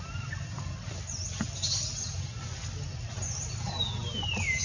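Forest birds calling: a few short arched chirps, then near the end a long whistle that falls steadily in pitch, over a steady low rumble.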